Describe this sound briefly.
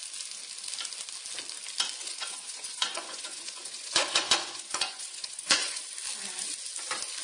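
Cooked rice frying in oil in a metal pot.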